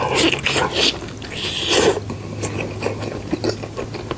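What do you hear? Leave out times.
Close-miked chewing and wet mouth clicks of a person eating roast chicken by hand.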